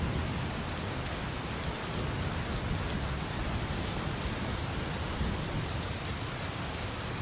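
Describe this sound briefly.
Heavy rain falling steadily with a constant hiss.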